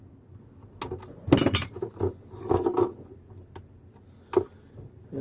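Handling of an opened e-bike battery pack: a scattering of short clicks and knocks as its plastic case and wiring are moved about. The loudest knocks come about one and a half seconds in.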